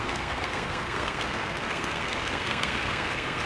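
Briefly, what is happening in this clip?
Steady rain falling, with faint scattered ticks of individual drops.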